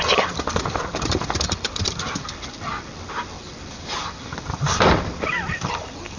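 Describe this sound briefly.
A black-and-tan puppy scrambling around on grass and dirt.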